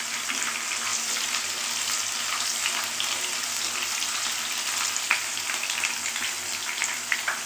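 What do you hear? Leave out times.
Green chillies and crushed garlic sizzling steadily in hot oil in a nonstick kadai, with scattered crackles from the tempering. A wooden spatula stirs them in the pan.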